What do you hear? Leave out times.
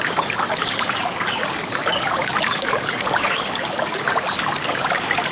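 Shallow river water trickling at the edge of a muddy bank, a steady watery hiss with many small splashing ticks from a hand dipping into the water.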